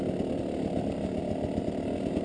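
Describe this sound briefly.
KTM dirt bike engine running while riding a forest trail, its pitch rising and falling with the throttle.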